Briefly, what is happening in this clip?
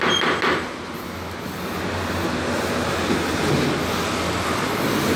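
A mallet tapping a ceramic wall tile to bed it firmly into the combed tile adhesive.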